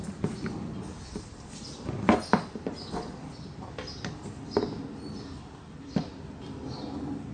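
Hand-held PVC pipe cutter squeezed onto the stiff plastic frame of a GoPro Media Mod: a series of irregular sharp clicks and creaks as the blade bites into the tough plastic, the loudest pair about two and a half seconds in.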